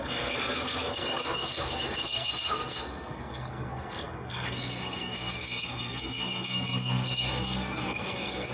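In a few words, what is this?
chipping hammer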